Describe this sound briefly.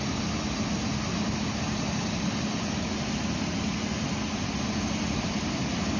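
A steady engine running with a constant low hum.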